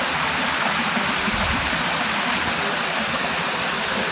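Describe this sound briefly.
Creek water pouring over a granite ledge into a waterfall: a steady, unbroken rush.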